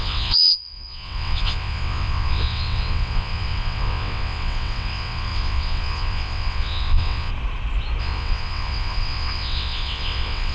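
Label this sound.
whistle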